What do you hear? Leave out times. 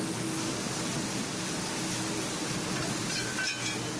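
Muddy floodwater rushing and splashing alongside a vehicle wading through a flooded street, over the steady hum of its engine.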